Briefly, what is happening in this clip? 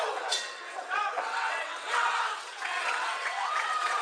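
Arena crowd shouting and cheering loudly, many voices yelling over one another.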